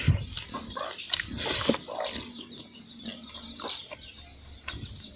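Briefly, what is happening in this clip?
A person chewing and smacking while eating by hand, close to the microphone, with many small wet clicks.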